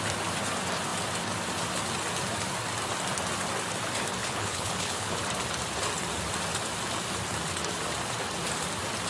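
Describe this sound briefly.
Soft, steady rain ambience: a recorded gentle-rain background track.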